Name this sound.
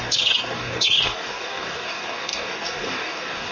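bird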